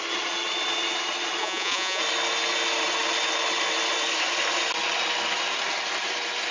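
DeLonghi Magnifica espresso machine's built-in coffee grinder starting suddenly at the press of the brew button and grinding beans steadily.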